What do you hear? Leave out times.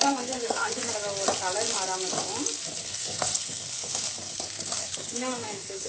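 Shallots and dried red chillies sizzling in hot oil in an aluminium kadai as they are stirred, with the occasional sharp click of the spoon against the pan.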